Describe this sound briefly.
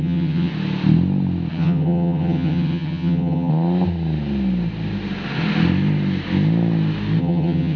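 Toyota Wigo's engine heard through an aftermarket freeflow muffler, revved over and over in short blips.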